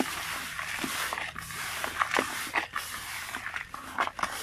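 Hands stirring dry carp groundbait (hemp seed, ground and whole tiger nuts and feeder mix) in a plastic bucket: irregular soft rustling and crunching of the particles.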